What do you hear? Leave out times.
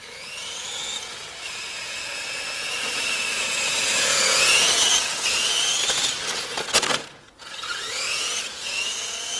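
A 1/10-scale HPI drift RC car's electric motor and drivetrain whining, the pitch repeatedly rising and falling with the throttle, with tyre noise on tarmac.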